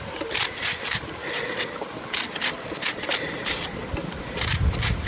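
Knife slicing a raw onion held in the hand, a run of short crisp cuts at about two or three a second.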